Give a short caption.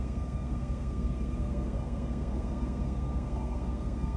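Strong blizzard wind buffeting the microphone as a steady low rumble with a higher hiss.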